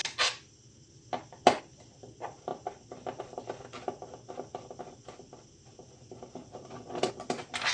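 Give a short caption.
Phillips screwdriver turning out the screws that hold a TV stand foot to the plastic back case.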